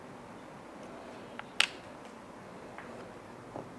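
Small metal parts of a Daiwa Steez SV TW 2024 baitcasting reel clicking as they are handled during disassembly: two sharp clicks about two seconds apart and a few fainter ticks, over a steady faint hiss.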